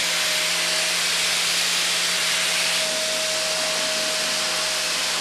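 Handheld angle grinder running with its disc held against rusted metal: a steady motor whine under a loud grinding hiss, dipping slightly about two and a half seconds in.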